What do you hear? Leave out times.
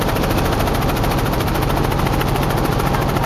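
Helicopter in flight heard from inside the cabin: the steady, loud drone of engine and rotor.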